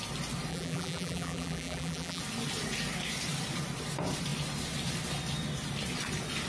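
Steady running tap water, with faint scattered clicks and one sharp knock about three and a half seconds in.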